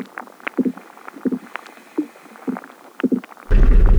Kanaleneiland Utrecht, The Netherlands - hydro + ambience
hydrophones & stereo microphone